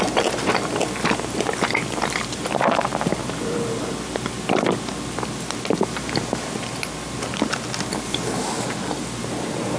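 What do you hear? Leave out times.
Close-miked eating sounds.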